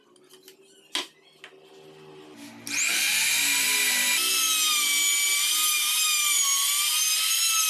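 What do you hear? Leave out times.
Light handling clicks and knocks as a compact trim router is set on a routing template.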